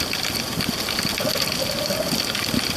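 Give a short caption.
Underwater ambience heard through a submerged camera.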